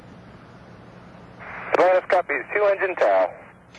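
A short radio voice call from mission control's Capcom to the shuttle crew, heard through a narrow, tinny air-to-ground radio channel. It starts about halfway in, after a second and a half of faint steady radio hiss.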